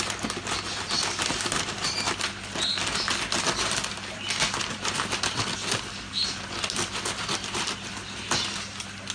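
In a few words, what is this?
seed sack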